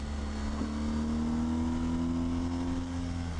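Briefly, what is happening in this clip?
BMW R 1250 GS boxer-twin engine heard from the bike while riding, its revs rising and falling, over a steady rush of wind and road noise.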